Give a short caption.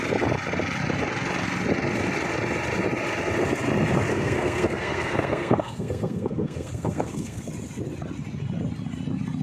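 Vehicle and road noise while moving along a city street, with a low steady rumble throughout.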